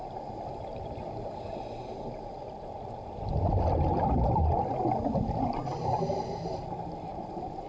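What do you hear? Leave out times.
Scuba regulator breathing heard through an underwater camera housing.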